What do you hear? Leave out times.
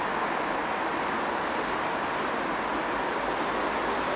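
Steady, unbroken traffic noise heard inside a tiled pedestrian underpass, with a faint steady tone running through it.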